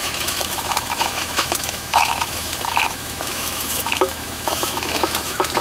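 Dried red chillies and coriander seeds being tipped from a steel plate into a stone mortar, giving faint, scattered light crackles and ticks.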